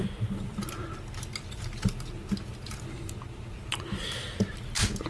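Plastic parts of a Transformers Bludgeon action figure clicking and knocking lightly as they are handled and moved during transformation. A few sharper clicks come through, the loudest about four and a half seconds in.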